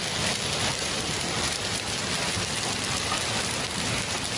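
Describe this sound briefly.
Heavy hail pelting pavement and parked cars: a dense, steady clatter of hailstones.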